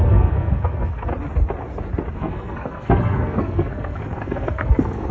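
Explosions: a heavy boom at the start and another about three seconds in, each followed by a low rolling rumble, with a few smaller cracks near the end.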